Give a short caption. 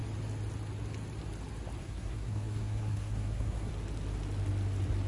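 Heavy rain falling on a wet, puddled concrete forecourt: a steady hiss of drops splashing, growing slightly louder, with a steady low hum underneath.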